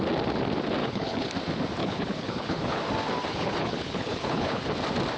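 Sea surf breaking and washing over shoreline rocks, mixed with wind buffeting the microphone, as a steady, loud rush.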